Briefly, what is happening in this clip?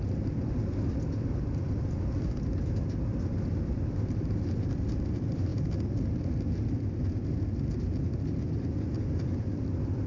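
Airbus A320's jet engines at takeoff thrust, heard inside the cabin by a window over the wing: a loud, steady, deep noise through the takeoff roll and lift-off.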